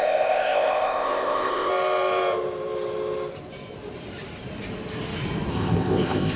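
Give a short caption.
Steam locomotive No. 58's chime whistle blowing at a road crossing.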